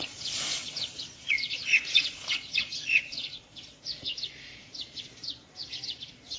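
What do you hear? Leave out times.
Small birds chirping.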